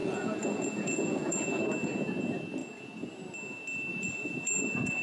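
A Japanese furin wind chime, a small black metal bell with a paper strip hung from its clapper, ringing as the clapper strikes it about two to three times a second, each strike renewing a clear steady ring. A low background murmur lies underneath.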